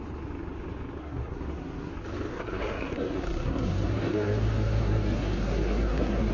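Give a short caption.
Small farm tractor's diesel engine running steadily as it drags a harrow on iron cage wheels through a flooded paddy field, puddling the mud.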